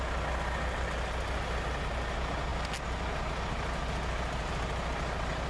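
A vehicle engine idling steadily with a deep, even hum, and a single sharp click about two and a half seconds in.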